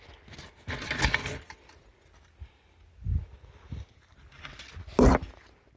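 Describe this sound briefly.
A person walking over dry ground and through weeds.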